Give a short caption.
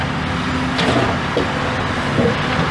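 Steady engine hum over a wash of outdoor traffic noise, with a few short light knocks.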